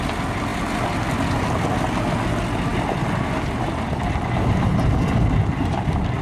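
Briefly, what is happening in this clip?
Diesel engine of an old cab-over crane truck running as the truck moves slowly past, a steady rumble with tyre noise on gravel.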